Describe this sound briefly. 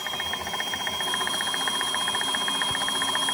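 Metal lathe running with a truck axle hub turning in the chuck while a carbide-tipped boring tool cuts the internal thread: a steady mechanical running sound with a rapid, regular ticking.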